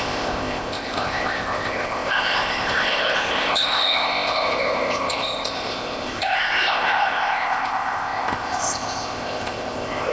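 Indoor futsal play: the ball is kicked with sharp knocks on the court while players shout to each other, the loudest shout about six seconds in.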